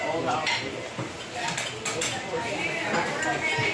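Diner background: indistinct chatter of other customers, with sharp clinks of dishes and cutlery several times.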